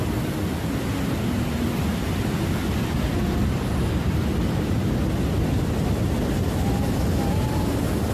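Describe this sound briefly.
Loud, steady ocean surf.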